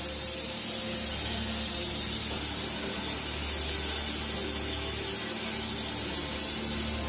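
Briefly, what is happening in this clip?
Portable bandsaw mill cutting through a box elder burl log.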